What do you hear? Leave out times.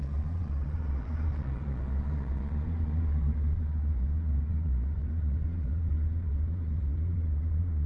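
Steady low rumble of a car's engine and tyres on the road, heard from inside the cabin while driving on a highway.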